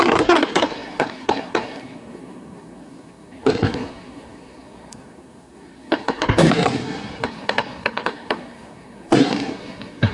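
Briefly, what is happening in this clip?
Aerial fireworks shells bursting: several single booms, each echoing away, and two runs of rapid sharp pops in between.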